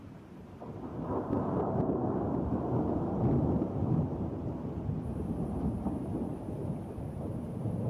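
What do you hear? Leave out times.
A long roll of thunder over steady rain.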